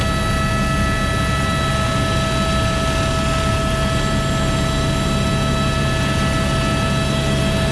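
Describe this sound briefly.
Helicopter in flight just after takeoff, heard from inside the cockpit: a steady, heavy rumble of rotor and engine with a steady whine above it.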